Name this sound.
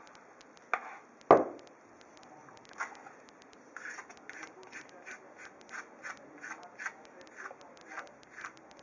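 stirring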